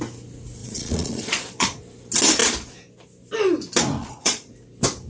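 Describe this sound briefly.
Scuffling, knocks and thuds of two people play-wrestling on a carpeted floor.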